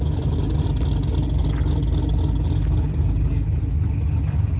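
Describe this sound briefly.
Trucks' engines running with a steady, heavy low rumble.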